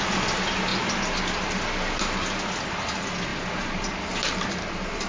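Metal spoon scooping wet coleslaw out of a plastic tub, with small moist clicks and two sharper taps of the spoon against the tub about two seconds apart, over a steady hiss.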